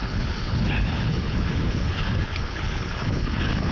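Wind buffeting the microphone of a bicycle-mounted action camera while riding, over the low rumble of the tyres on cracked asphalt, with a brief knock a little past three seconds in.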